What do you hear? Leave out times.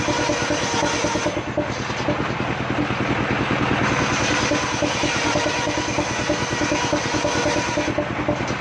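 Engine-driven mobile circular sawmill running at a steady, fast beat while its blade rips wooden planks into battens. The hiss of the cut rises and falls as the boards are fed through.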